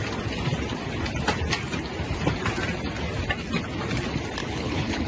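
Heavy hail pelting down onto lake water and a stone terrace: a dense, steady rush of noise packed with many sharp individual hits, with wind underneath.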